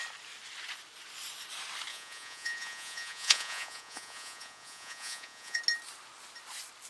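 Dry standing corn stalks rustling as hunters and a bird dog push through them, with a few short high clinks and one sharp snap about three seconds in.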